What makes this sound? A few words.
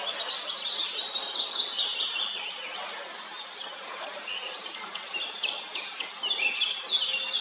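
bird song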